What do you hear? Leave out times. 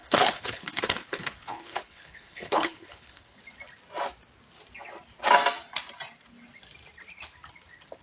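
Insects buzzing steadily at a high pitch in a pulsing rhythm.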